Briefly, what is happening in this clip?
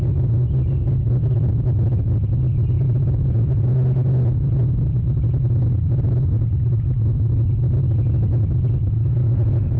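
Loud, steady low rumble.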